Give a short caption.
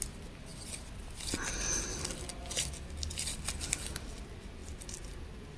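Soft, intermittent rustling and scratching of hands working a crochet hook through gold thread and yarn stitches, with a few brief scratchy scrapes.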